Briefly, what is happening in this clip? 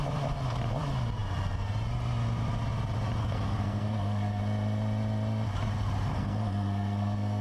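Suzuki GSX-R600's inline-four engine running under light throttle while riding.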